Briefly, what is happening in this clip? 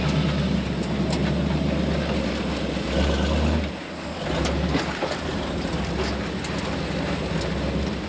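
Off-road recovery rig's engine running at crawling speed over a rough rock trail, with frequent rattles and clanks from its hanging chains and body.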